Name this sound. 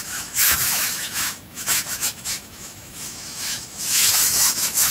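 rustling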